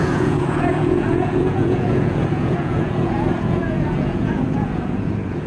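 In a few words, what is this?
motorcycle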